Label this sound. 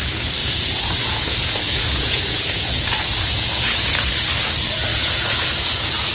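leaves rustling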